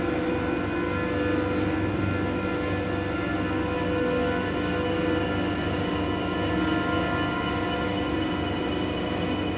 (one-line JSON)
{"title": "neoscenes: Splinter Orchestra at the ABC, live", "latitude": "-33.88", "longitude": "151.20", "altitude": "20", "timezone": "Australia/NSW"}